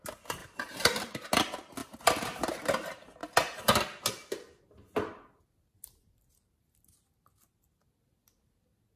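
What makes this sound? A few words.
plastic packaging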